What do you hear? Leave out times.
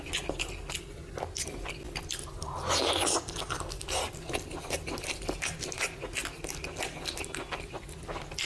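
Close-miked ASMR eating sounds of mutton curry and rice eaten by hand: steady chewing with many small wet clicks and smacks, and fingers squishing rice into the curry gravy.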